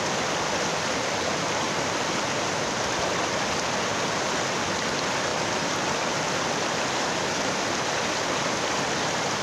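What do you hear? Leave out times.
Shallow mountain stream rushing and splashing over boulders and stones, a steady even rush.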